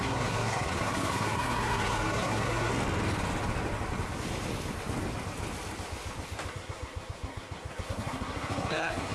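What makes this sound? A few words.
motorcycle engine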